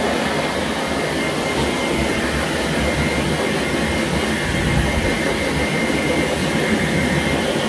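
High-velocity dog grooming dryer running steadily, blowing air through its corrugated hose and nozzle onto a wet dog's coat: an even, loud rush of air with a faint high whine.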